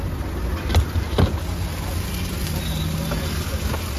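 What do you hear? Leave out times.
Steady low rumble from an outdoor street food stall.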